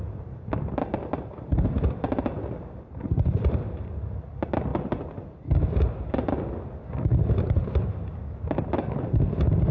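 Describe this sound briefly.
Starmine fireworks barrage.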